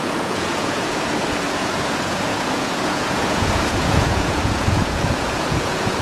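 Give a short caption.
Small waterfall on a mountain creek, water rushing steadily over rock into a pool.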